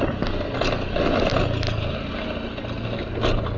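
Motor vehicle engine running at a low, steady speed: a low hum with a few faint clicks.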